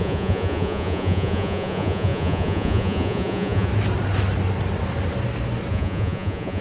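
Steady outdoor town ambience: a low, even rumble of distant road traffic, with a few faint clicks near the middle.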